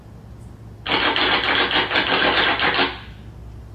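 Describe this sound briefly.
Typewriter keys clattering in two rapid bursts.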